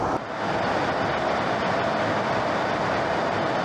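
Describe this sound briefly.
Steady in-flight rush of engine and airflow noise heard from inside an aircraft cabin.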